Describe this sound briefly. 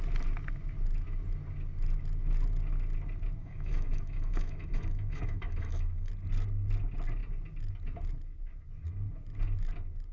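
Engine of an off-road vehicle driving through a mud bog, with a deep rumble that rises and falls. Frequent small clicks and rattles from flung mud and debris striking the vehicle.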